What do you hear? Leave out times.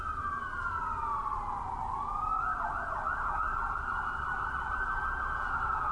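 Emergency vehicle siren.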